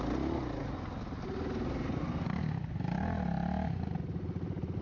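2019 KTM 500 EXC-F's single-cylinder four-stroke engine running under way on a dirt trail, its revs rising and falling with the throttle.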